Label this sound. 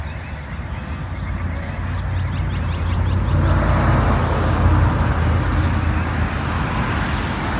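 garden trowel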